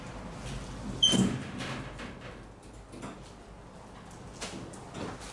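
A wheeled laser cutter cabinet being pushed and turned on its casters across a tiled floor: a low rolling rumble with several knocks and clunks. The loudest, about a second in, is a sharp clank with a short metallic ring.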